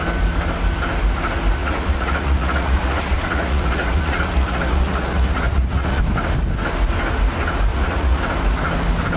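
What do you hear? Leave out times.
Large diesel locomotive standing with its engine idling, a steady low running note with an even, repeating pulse.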